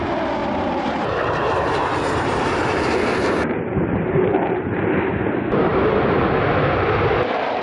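Fighter jet engines running at high power: a loud, steady rushing jet noise. The sound changes abruptly about three, five and seven seconds in, as one aircraft recording gives way to another.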